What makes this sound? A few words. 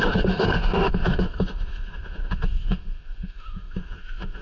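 kayak hull water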